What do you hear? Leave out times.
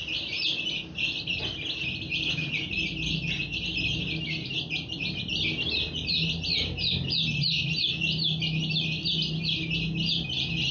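Baby chicks peeping, a dense, continuous chorus of high chirps from many birds.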